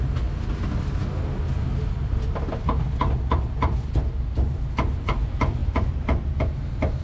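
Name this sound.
cleaver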